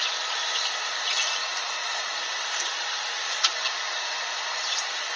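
Water poured from a pitcher into a washbasin, the pour fading out just after the start. Then a few small splashes and drips as hands wash in the basin, over a steady faint hiss.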